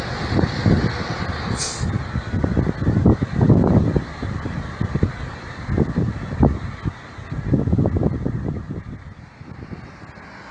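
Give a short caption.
Large tour bus moving along.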